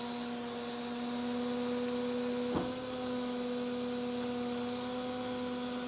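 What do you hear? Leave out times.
PTO-driven hydraulic pump on a recovery truck, running as a steady hum with the engine held at about 1050 rpm to power the tilt-and-slide deck.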